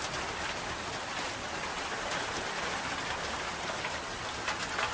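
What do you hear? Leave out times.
Heavy rain falling steadily, with many separate drops ticking close by through the hiss.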